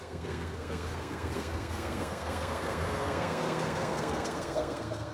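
Heavy trucks passing at highway speed: a steady low engine drone under tyre noise that builds to its loudest about four seconds in, as a semi-trailer goes by close, then fades.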